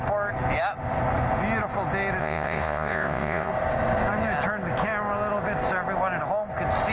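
Airborne Edge X trike microlight's engine and propeller droning steadily as it climbs out just after takeoff, heard through wind rush on the open cockpit, with a man talking over it throughout.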